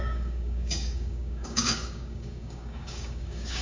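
A couple of light clicks of metal bar tools being handled, about a second in and a sharper one a little later, as cocktail strainers are picked up after shaking. A low steady hum runs underneath.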